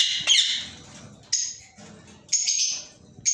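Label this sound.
parakeet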